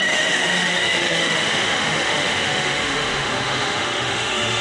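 London Midland Class 350 Desiro electric multiple unit running along the platform, with steady wheel-and-rail noise and a high whine over it.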